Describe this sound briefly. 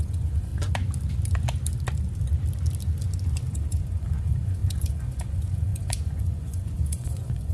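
Paper and journaling supplies being handled: scattered crisp clicks, taps and small rustles over a steady low hum.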